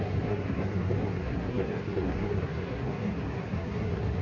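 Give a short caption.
A steady mechanical hum: a low drone with a fainter, higher steady tone above it, like a running fan or air-conditioning unit.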